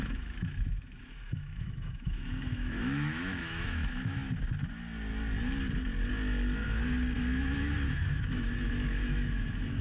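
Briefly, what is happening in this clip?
A motor vehicle's engine running and revving.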